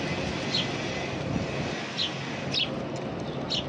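Short, high chirps from a small bird, four of them about a second apart, over a steady low background hum.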